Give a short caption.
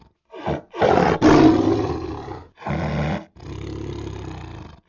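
Big cats roaring in a rapid string of short bursts cut apart by brief silences.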